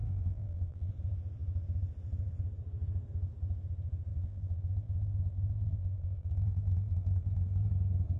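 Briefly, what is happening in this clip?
2007 Harley-Davidson Softail Custom's V-twin engine running under way.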